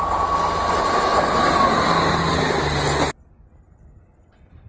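WAG-7 electric locomotive sounding its horn in one long steady note over the rumble of the approaching train. The note sags and fades about two seconds in, and the whole sound cuts off abruptly a little past three seconds, leaving only quiet background.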